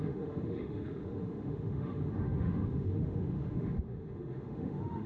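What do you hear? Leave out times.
Steady low rumble of a steel roller coaster car running along its track, with faint voices.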